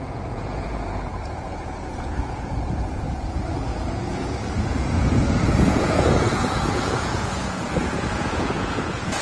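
Fire engine pulling out and driving off, its engine growing louder as it accelerates past, loudest about five and a half seconds in, then easing as it moves away. A short hiss comes near the end.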